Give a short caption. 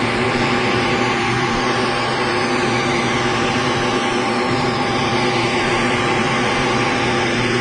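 xTool S1 20W laser engraver running as it engraves text into a wooden plaque: a steady rush of air noise with a hum of several steady tones.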